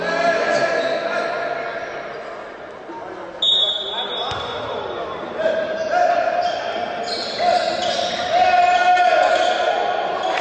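Basketball game in a reverberant gym: a ball bouncing and voices calling out across the court, with a short, sharp referee's whistle blast about three and a half seconds in.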